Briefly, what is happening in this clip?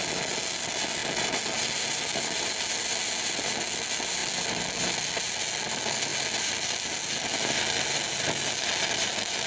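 MIG welder arc crackling and sputtering steadily as a steel repair plate is welded into a skid-steer's track frame.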